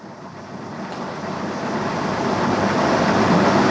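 A steady rushing background noise in the room that swells gradually louder.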